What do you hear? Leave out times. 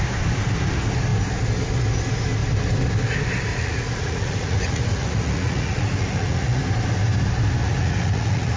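Steady low rumble of a Daihatsu car's engine and tyres, heard from inside the cabin as the car drives along a city road.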